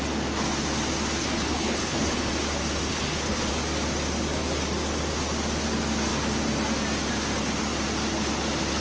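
Grain thresher running under load while threshing, a loud, unchanging mechanical drone with a low hum underneath.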